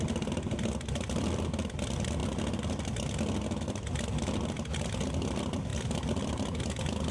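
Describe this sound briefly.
Two nitrous-fed Pro Mod '69 Camaro drag cars idling with a choppy, low rumble in staging.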